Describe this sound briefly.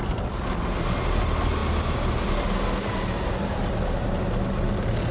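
Giant mining haul truck running: a steady low engine rumble.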